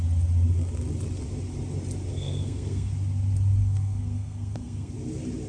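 Low mechanical hum and rumble, steady but swelling a little near the start and again about three and a half seconds in, with one faint click about four and a half seconds in.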